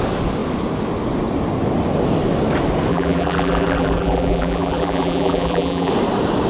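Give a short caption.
Ocean surf breaking and washing up a sandy beach, a steady rushing wash, with wind buffeting the microphone in low rumbles.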